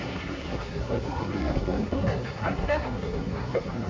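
A person talking in Vietnamese over a steady low rumble of surf and wind on the microphone.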